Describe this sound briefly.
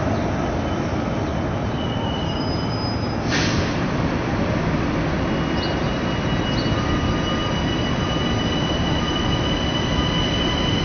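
Two-car Kawasaki M9 electric multiple-unit train running on the track.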